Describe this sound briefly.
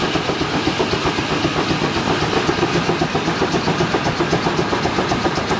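Banting steam traction engine running.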